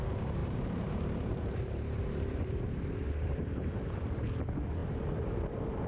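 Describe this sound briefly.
Onboard sound of a Sodi RT8 rental kart's four-stroke engine running hard.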